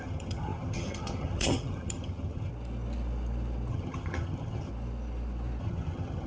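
Metal kettle heating on a gas stove burner: a steady low rumble with scattered faint ticks, and one sharp click about one and a half seconds in.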